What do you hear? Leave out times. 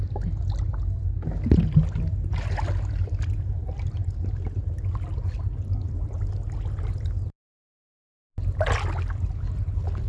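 Small splashes and trickling water in a shallow weedy pond.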